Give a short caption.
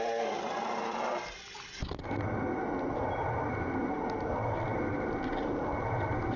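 Toy dinosaur roaring.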